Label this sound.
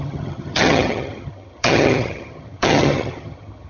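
digging bar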